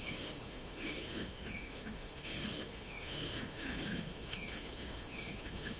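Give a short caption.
Night insect chorus.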